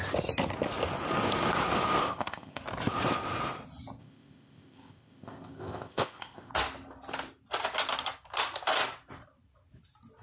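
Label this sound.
whispering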